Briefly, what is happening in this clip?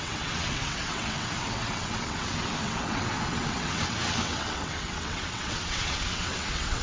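Small 0-4-0 saddle-tank steam locomotive hissing steadily, steam blowing from its open cylinder drain cocks as it starts its train and pulls away.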